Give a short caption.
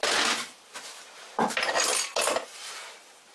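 Hard metal parts clinking and scraping as they are handled: a few separate bursts.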